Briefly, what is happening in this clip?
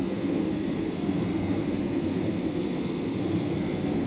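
Steady cabin noise inside a taxiing Boeing 767-300: the twin jet engines at low taxi power, heard through the fuselage as an even, unchanging drone with most of its weight low down.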